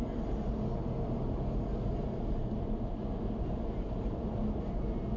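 Steady low road and tyre rumble of a car cruising on an expressway, heard from inside the cabin, with one brief knock near the end.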